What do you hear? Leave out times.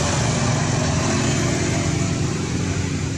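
A motor vehicle running on the road.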